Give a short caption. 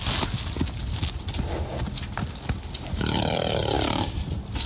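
Horses playing and galloping on open ground: hoofbeats throughout.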